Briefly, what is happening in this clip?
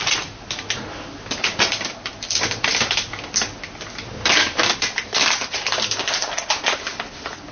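Clear plastic zip-lock bag crinkling in irregular bursts as it is handled and opened by hand.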